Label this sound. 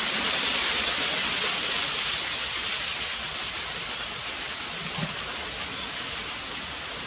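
bird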